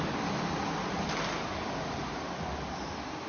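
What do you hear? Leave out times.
Go-karts running on an indoor track.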